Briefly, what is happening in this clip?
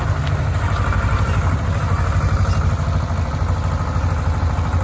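Heavy diesel engine running steadily with a low, even pulse as a multi-axle modular trailer carrying a steel bridge beam rolls slowly past.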